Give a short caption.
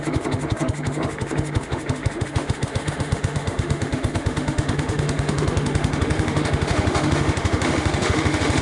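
ZID 4.5 single-cylinder engine just started and running.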